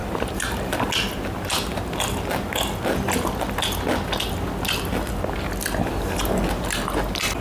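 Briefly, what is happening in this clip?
Close-miked eating sounds of a person chewing and biting into whole fried fish eaten by hand, with frequent sharp, irregular mouth clicks and crunches.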